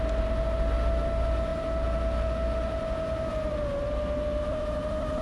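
FPV quadcopter with five-inch Foxeer Donut toroidal propellers humming in flight: one steady mid-pitched tone with a fainter overtone, sagging slightly in pitch about four seconds in, over a low rumble.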